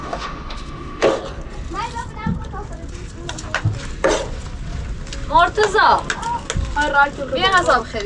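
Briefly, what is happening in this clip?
Scattered voices and short murmurs of a family eating together, with occasional sharp clicks and clinks of plates, bowls and spoons.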